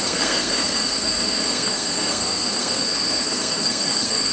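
Small gas torch flame burning steadily as it heats a stainless steel spoon joint, holding until the solder melts and flows into the seam.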